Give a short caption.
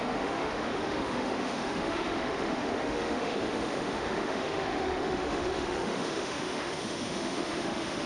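R32 subway train pulling out of an underground station and running past the platform.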